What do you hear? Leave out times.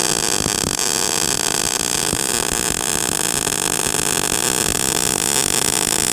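MIG welding arc running on steel, throwing sparks.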